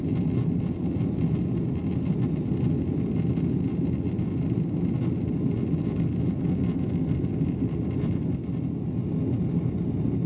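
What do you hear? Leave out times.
Steady cabin noise inside a Boeing 777-200ER airliner in flight: an even, low rumble of engines and airflow at the rear of the cabin.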